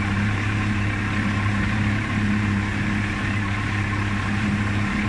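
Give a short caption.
Small boat's engine running steadily with a constant hum, unchanging throughout.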